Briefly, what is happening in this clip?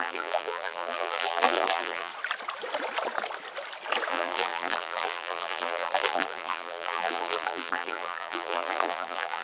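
Gentle water lapping and gurgling as small ripples move across the surface, an uneven wash that swells and eases irregularly.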